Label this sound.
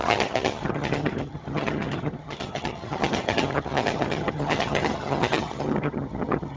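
passing train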